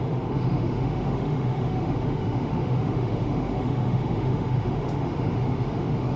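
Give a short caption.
Steady low hum with hiss from an ultrasonic test rig: transducers driven in a plastic tank of water, with a few faint clicks.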